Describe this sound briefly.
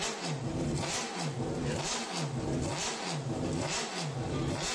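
Sport motorcycle engine run up indoors: it idles with a steady note, climbs in pitch.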